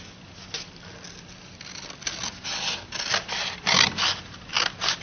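Scissors cutting through paper in a quick series of snips, starting about two seconds in.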